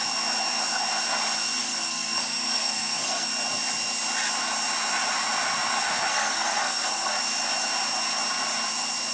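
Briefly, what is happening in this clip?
Pressure washer running steadily with a high whine, its water jet spattering unevenly as it strikes the car's body and wheel.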